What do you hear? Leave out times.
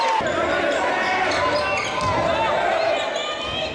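Basketball being dribbled and bounced on a hardwood gym floor during live play, with players and spectators calling and shouting over it in a gymnasium.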